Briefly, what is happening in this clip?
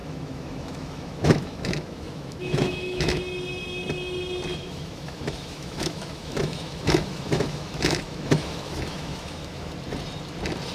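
Road noise of a car being driven: a steady low engine and tyre hum with frequent knocks and rattles from bumps in the road.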